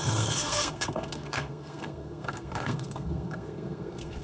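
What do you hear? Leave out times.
Plywood French cleat strip being handled and set against the wall: scattered light knocks and clicks.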